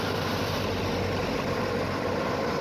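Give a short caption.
Heavy diesel goods trucks driving past.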